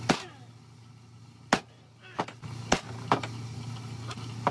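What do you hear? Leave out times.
A hammer striking hand-held steel letter and number punches, stamping characters into a cast fine-silver bar.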